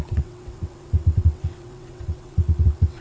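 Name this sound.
computer keyboard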